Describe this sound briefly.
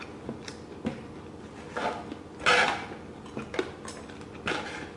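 A person chewing a mouthful of pork sisig close to the microphone.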